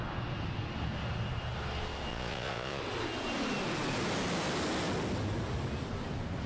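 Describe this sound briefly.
Twin-engine jet airliner taking off at full power.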